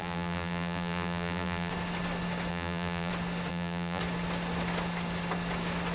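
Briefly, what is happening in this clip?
Mini handheld induction heater running with a bolt in its coil.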